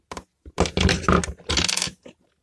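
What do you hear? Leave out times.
Handling noise from taking apart an electric shower: clicks, scraping and knocks of hard plastic parts as the last screw is undone and the plastic flow regulator is worked out of the unit.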